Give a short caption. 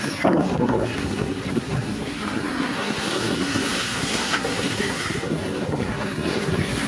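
Freight train of copper-concentrate container wagons rolling steadily past: a continuous rumble of steel wheels on the rails with a repeated clickety-clack as the wheels cross rail joints.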